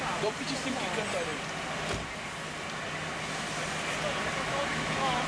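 Steady hum of engines and road traffic with a constant low drone, overlaid by people talking in the first second or so and again near the end; a single sharp knock a little over two seconds in.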